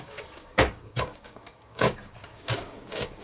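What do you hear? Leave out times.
A large kitchen knife cutting through a whole pumpkin's hard rind on a wooden board, with a string of sharp knocks and clicks as the blade is driven in and levered.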